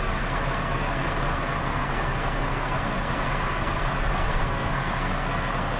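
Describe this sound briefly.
Scania R650's 16-litre V8 diesel idling steadily.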